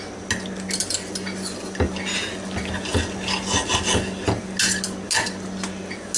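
Knife and fork scraping and clicking against a dinner plate while a cooked chicken thigh is cut, in a run of short, irregular scrapes and taps.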